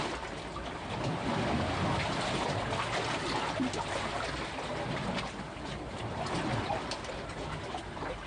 Italia - dentro gli scogli
ho calato, con una cordicella, il mio Zoom H2N, settato su 2 canali surround, negli spazi vuoti tra uno scoglio e l'altro.